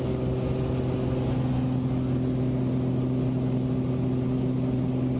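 Small plane's engine and propeller droning steadily, heard from inside the cabin, with a constant rush of air.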